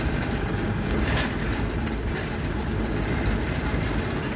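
Military truck's engine and road noise heard from inside the cab as it is driven, a loud steady rumble. About four and a half seconds in, the higher part of the noise drops away and the sound turns duller.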